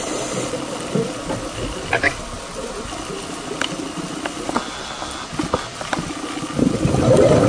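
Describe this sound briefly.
Scuba diver breathing through a regulator underwater.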